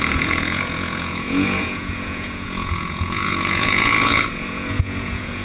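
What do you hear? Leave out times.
Enduro dirt bike engine running and revving in surges on a rough trail, with frequent knocks and rattles from the bike going over bumps.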